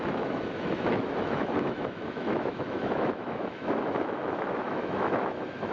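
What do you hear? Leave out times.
Wind buffeting a camera's microphone on a moving vehicle, a loud steady rush with traffic and engine noise underneath.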